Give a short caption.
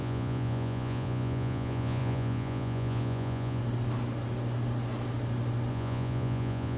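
Steady low mechanical hum, a strong low drone with a fainter higher drone above it and a haze of hiss.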